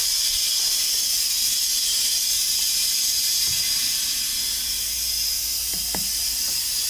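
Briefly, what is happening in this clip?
A loud, steady hiss, even and unbroken, that cuts off abruptly.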